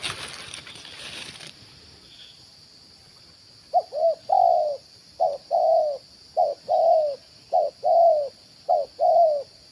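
Spotted dove (tekukur) cooing: after a couple of seconds of faint rustling, from about three and a half seconds in it gives a short note followed by a longer coo, repeated about once a second, six times.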